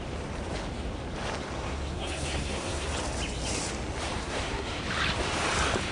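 Woodland ambience: a steady outdoor hiss of air and leaves. Rustling and footsteps through undergrowth and leaf litter grow louder near the end.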